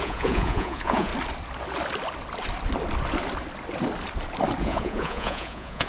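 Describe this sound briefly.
River water rushing and splashing.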